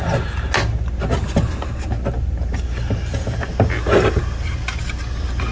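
Handling noises from an external hard drive's enclosure being worked apart by hand: a sharp click about half a second in and a few softer knocks and scrapes of plastic and metal parts, over a steady low hum.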